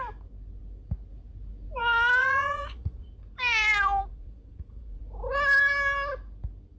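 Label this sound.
cat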